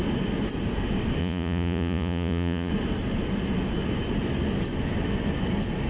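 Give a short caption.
Hair-cutting scissors snipping through short hair in quick runs of sharp little clicks, with pauses between the runs, over a steady background hiss.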